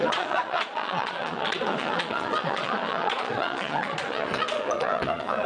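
A large audience laughing loudly, with scattered hand claps.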